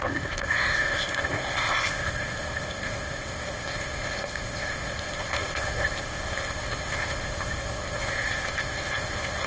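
Sea water sloshing and lapping around a camera held at the surface, with a few sharp clicks: two just after the start, one about four seconds in, and a short cluster near the end.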